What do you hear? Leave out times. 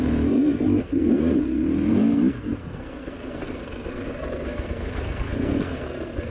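Enduro dirt bike's engine revving up and down with the throttle, heard close up from the rider's seat.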